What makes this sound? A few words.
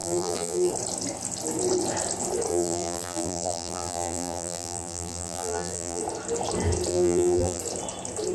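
simmering curry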